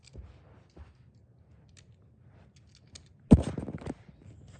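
Handling noise as the toy cars and the camera are moved about: scattered small clicks and taps, then about three and a half seconds in one loud knock followed by a short rustling scrape.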